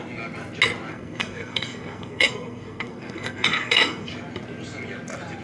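Metal cutlery clinking and scraping against a plate while eating rice and chicken: a few sharp clinks about a second in and at about two and a half seconds, with the loudest cluster of clinks near four seconds in.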